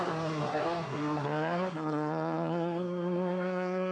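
Rally car engine running at high revs. The pitch dips briefly twice in the first two seconds, then holds high and steady.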